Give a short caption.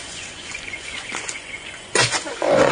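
Oil palm harvesting chisel (dodos) chopping into the frond bases of a young oil palm.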